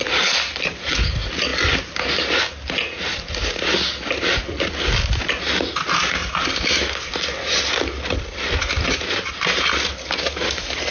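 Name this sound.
freezer frost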